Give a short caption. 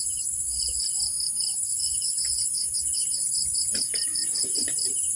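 Insect chorus: a steady high-pitched buzz with a rapidly pulsing trill beneath it, and scattered short bird chirps.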